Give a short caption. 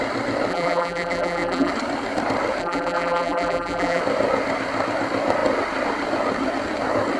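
OO gauge model train running along a garden track, heard from on board: a steady whir from its small electric motor and the rattle of its wheels on the rails, with occasional faint ticks.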